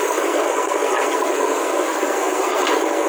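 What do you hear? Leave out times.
Heavy diesel machinery engine running steadily with a rattle.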